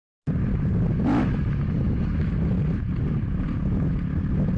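Dirt bike engine running hard under throttle, heard from on board the bike: loud, with a rough low rumble. It cuts in suddenly about half a second in.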